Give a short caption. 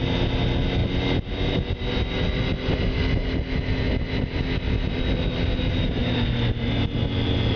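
Triumph Street Triple R's inline three-cylinder engine under way, with wind noise on the microphone.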